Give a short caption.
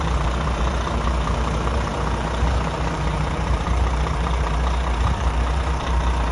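Volvo FM410 truck's 13-litre six-cylinder diesel engine idling steadily.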